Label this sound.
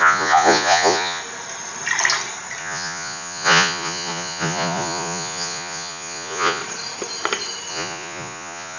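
pouring milk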